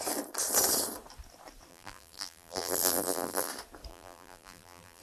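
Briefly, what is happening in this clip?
Close-miked eating: cream pasta noodles slurped in several long pulls, with wet chewing between them.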